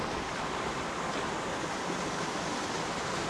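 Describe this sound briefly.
Mountain torrent rushing steadily over rocks, an even hiss of flowing water.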